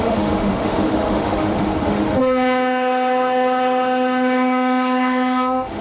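Narrow-gauge railcar running along the track, heard from inside its cab; about two seconds in its horn sounds one long steady note for about three and a half seconds, then cuts off and the running noise carries on.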